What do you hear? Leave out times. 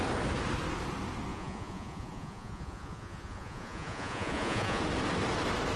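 Ocean surf on a beach: waves breaking and their foam hissing up the shore.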